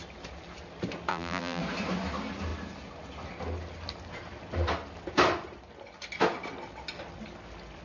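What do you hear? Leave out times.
Raw potato chunks dropped by hand into a pot of kofta curry gravy: a string of short plops and knocks against the aluminium pot.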